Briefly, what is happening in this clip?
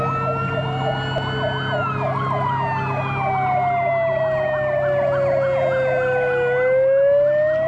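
Several fire engine sirens sound at once on emergency signals.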